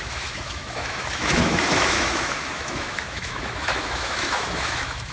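A person jumping into a swimming pool with a loud splash about one and a half seconds in, then the churning splashes of swimming through the water, over wind rumbling on the microphone.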